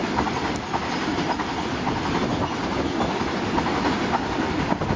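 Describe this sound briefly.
A long rake of BTPN petroleum tank wagons on a freight train rolling past: steel wheels clattering steadily on the rails.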